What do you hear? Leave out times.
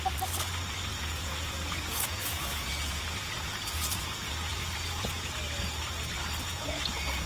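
Chickens clucking.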